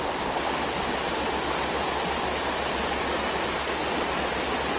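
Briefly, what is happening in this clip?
Shallow rocky creek running over stones, a steady rushing of water.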